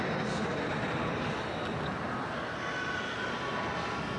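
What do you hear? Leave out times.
Ambient gallery sound: indistinct murmur of distant visitors' voices over a steady rumble of room noise.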